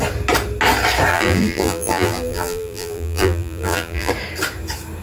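Wooden spatula scraping and pushing ragi flour around a metal kadai, in irregular soft scrapes about one or two a second, as the flour dry-roasts.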